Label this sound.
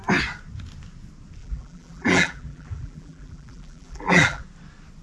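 breathing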